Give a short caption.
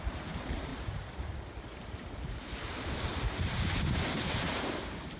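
Small waves washing onto a sandy beach.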